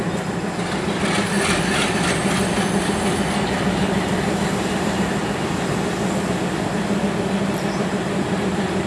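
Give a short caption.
Motorised toy diesel locomotive running on plastic track, its small motor and gears making a steady whirring drone with a fast flutter.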